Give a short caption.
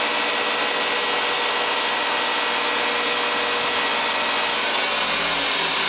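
Scott PL4810 stainless-steel plow mixer running empty: a loud, steady machine whirr from its motor and gear drive, with a few held whining tones.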